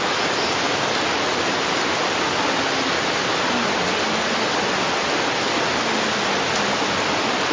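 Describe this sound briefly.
Steady rain falling in a forest: an even, unbroken hiss, with a few faint separate drop ticks.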